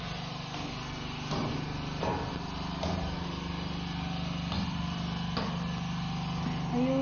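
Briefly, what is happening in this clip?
A steady low mechanical hum under a background of faint voices.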